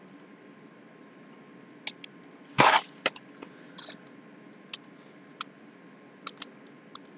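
Scattered sharp desk clicks, about ten over five seconds, with one louder knock a little before the midpoint, from someone working a computer at a desk. A faint steady hum runs beneath.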